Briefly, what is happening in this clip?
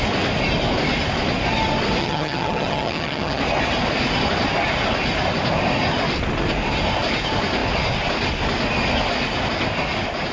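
Indian Railways express passing at speed: a steady, loud rumble of coach wheels on the rails.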